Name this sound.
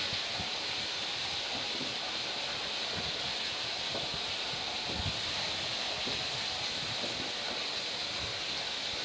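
hiss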